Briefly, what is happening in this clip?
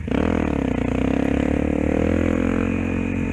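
Single-cylinder Honda dirt bike engine running while riding over rough grass.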